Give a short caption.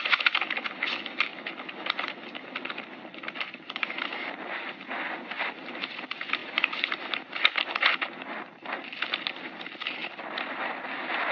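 Snowmobile ride audio played back through a small speaker: a crackling, rushing noise of wind and sled, dense with clicks.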